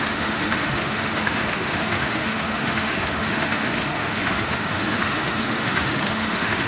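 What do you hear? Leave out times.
Paper shopping bag making machine with handles running: a steady mechanical hum and clatter with frequent sharp clicks from its moving parts.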